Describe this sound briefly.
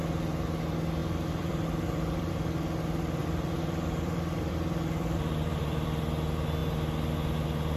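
Piper Super Cub's four-cylinder engine and propeller droning steadily in cruise flight, heard from inside the cockpit.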